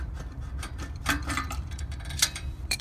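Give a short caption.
Light metallic clicks and ticks of an adjustable wrench working a bicycle rear wheel's axle nut as the wheel is loosened and handled.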